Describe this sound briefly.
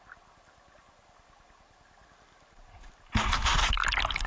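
Creek water heard through an underwater camera: a faint steady rushing of the current.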